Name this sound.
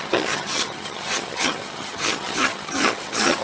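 pencil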